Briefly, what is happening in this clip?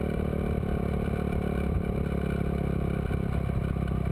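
Quad bike engine heard from on board, accelerating hard through the gears.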